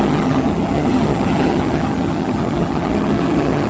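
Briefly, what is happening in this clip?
Fire engine's diesel engine running as it pulls out and drives off.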